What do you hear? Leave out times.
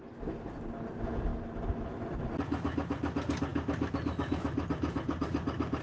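Air compressor of a 1923–24 Perley A. Thomas 900-series streetcar clunking rapidly and steadily as it pumps air for the brakes and doors.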